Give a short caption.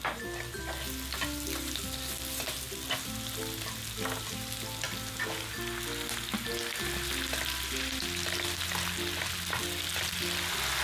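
Chili-flake oil sizzling in a nonstick frying pan as onions and sliced fish cake are stir-fried, with sharp clicks and taps of the utensil against the pan.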